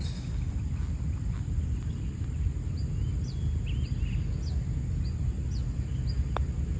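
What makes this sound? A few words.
bird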